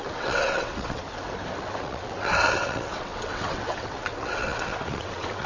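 Stream water running over shoals, with a hooked bass thrashing and splashing at the surface in a few short bursts.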